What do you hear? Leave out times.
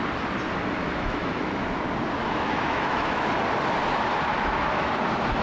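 Road traffic on a multi-lane street: a steady wash of tyre and engine noise that swells and fades as cars drive past.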